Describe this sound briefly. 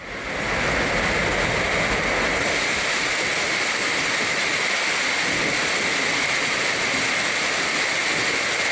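River rapids rushing over rocks.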